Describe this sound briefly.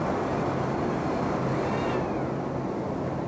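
Steady loud cabin noise of a parabolic-flight jet in flight: engine and airflow noise with a low hum underneath.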